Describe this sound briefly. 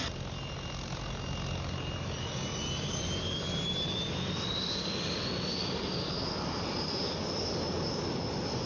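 Delfin L-29's single Motorlet M-701 turbojet running.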